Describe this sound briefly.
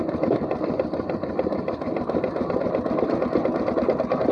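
4-inch scale McLaren steam traction engine running on the move: a fast, steady mechanical clatter from its motion and gearing, with a few sharper knocks.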